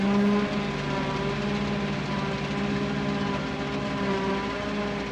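John Deere 7750 self-propelled forage harvester running under load while chopping hay, a steady engine and machine drone. Its pitch sags briefly right at the start and recovers within about a second.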